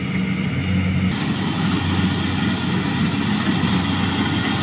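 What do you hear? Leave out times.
Small rice combine harvester running as it cuts and threshes rice.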